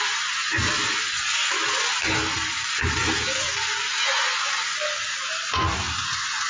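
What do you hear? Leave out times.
Instant fried noodles sizzling in a hot pan as a wooden spatula turns them: a steady frying hiss with about five sharp knocks and scrapes of the spatula against the pan.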